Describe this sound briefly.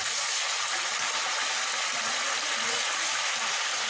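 Whole chicken frying in hot oil in a blackened pan: a loud, steady sizzle.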